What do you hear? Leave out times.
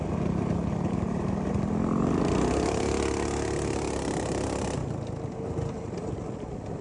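Megamoto 212 minibike's single-cylinder engine running under way, its pitch rising and falling again and again as the throttle is opened and eased off. Stretches of loud rushing noise come and go over it.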